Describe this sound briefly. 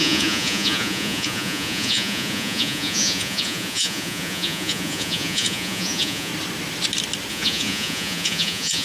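Small sharp metal and plastic clicks as a halogen headlight bulb and its wire retaining spring are handled and seated in a Honda Super Cub's headlight housing.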